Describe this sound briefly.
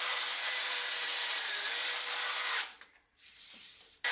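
Cordless drill running a pad against a resin-and-wood orb turning on the lathe: a steady motor whine with the rub of the pad.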